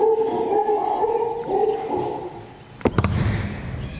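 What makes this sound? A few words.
chimpanzee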